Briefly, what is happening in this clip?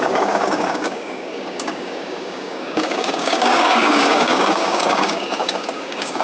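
Manual pallet jack being pushed over the dock plate and into a truck trailer.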